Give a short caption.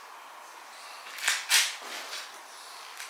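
Short scuffing and rustling noises of a person moving about while holding the camera.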